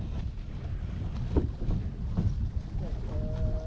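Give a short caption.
Wind buffeting the microphone in a gusty, uneven low rumble, with water rushing and splashing along the hulls of a small sailing catamaran under way.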